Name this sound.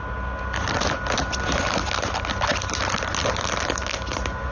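plastic bag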